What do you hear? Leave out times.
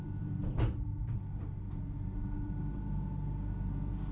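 Doppelmayr gondola cable car station machinery running: a steady mechanical hum with several held tones as the cabins roll through the station.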